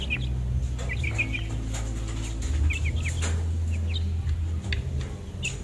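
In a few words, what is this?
chicken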